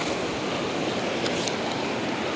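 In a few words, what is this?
ocean waves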